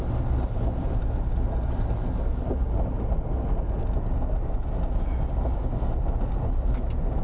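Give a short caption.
Vehicle driving, heard from inside the cabin: a steady low engine and road rumble, with faint crackles of tyres rolling over a gravel drive.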